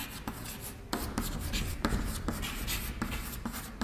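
Chalk writing on a chalkboard: a run of short scratching strokes and light taps as a word is written out.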